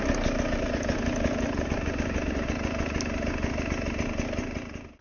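Sherco enduro motorcycle engine running steadily at low revs, without revving, fading slightly before cutting off abruptly near the end.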